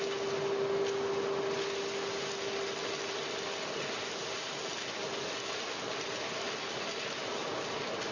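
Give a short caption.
Ice slurry handling machinery running: a continuous dense mechanical rattle over a steady hum that wavers in places.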